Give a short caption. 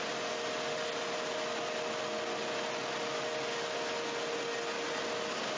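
Large hydraulic forging press running as its die squeezes a red-hot steel ring: a steady industrial hum and rush with two held tones, and no hammer blows.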